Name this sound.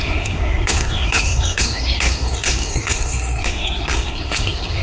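taps and birds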